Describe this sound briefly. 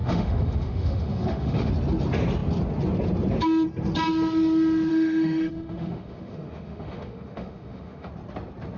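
A heritage electric streetcar rolling past on street track, its wheels rumbling and clicking on the rails.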